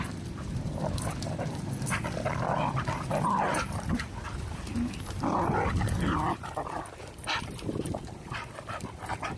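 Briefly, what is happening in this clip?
Two dogs play-fighting: growly dog vocalising in irregular bursts, with scuffling and scattered clicks as they wrestle on wood chips.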